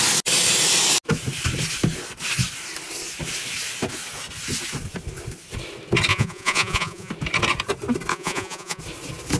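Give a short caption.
Hand scrubbing and wiping a bathroom sink, counter and faucet.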